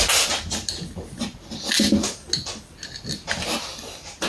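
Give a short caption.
A dog barking a few times.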